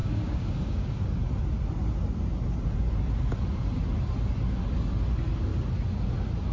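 Sydney Metro Alstom Metropolis train running at speed through a tunnel, heard from inside: a steady, loud low rumble of wheels on rail.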